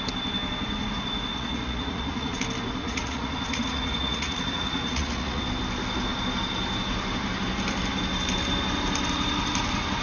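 Electric locomotive running light at low speed and drawing nearer: a steady hum that slowly grows louder, with a thin high steady whine and scattered light clicks.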